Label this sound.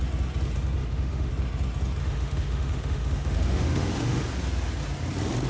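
motorcycle engine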